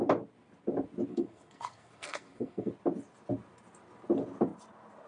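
Four-jaw lathe chuck being screwed by hand onto its threaded spindle nose: a knock as it goes on, then short clunks and rubs as it is turned round in spurts.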